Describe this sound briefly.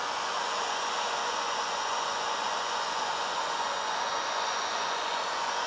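Electric drill motor running with a steady whine, easing off briefly a couple of times, as it bores into the fibrous trunk of a date palm.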